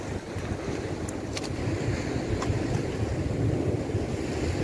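Wind buffeting the microphone over the wash of surf on the rocks, with a few light clicks in the first three seconds.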